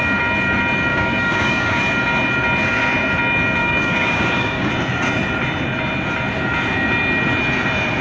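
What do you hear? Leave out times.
A freight train rolls steadily through a grade crossing, its wheels rumbling and clattering over the rails. Over it.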